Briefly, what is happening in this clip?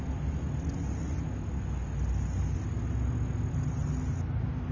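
Insects chirping, very high-pitched, in a steady, even pulse, with a low rumble underneath.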